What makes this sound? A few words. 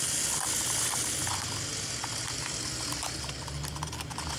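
electric motor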